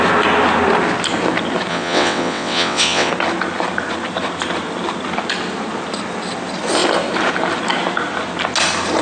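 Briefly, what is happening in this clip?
Raw watermelon being chewed close to the microphone.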